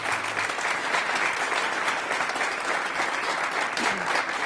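Studio audience applauding steadily: a dense patter of many hands clapping at an even level throughout.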